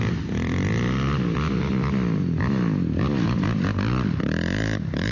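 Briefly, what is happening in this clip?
ATV engine revving up and down over and over.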